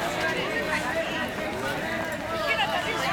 crowded bazaar ambience recorded in Xanthi, Greece on a Saturday morning. The bazaar takes place in the centre of the city each Saturday and it is renowned for its oriental character and the diversity of merchandise on display filled with colours, sounds and life.